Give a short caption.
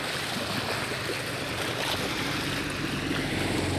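Steady wash of lake water lapping and rippling at the shore, with a faint low hum underneath.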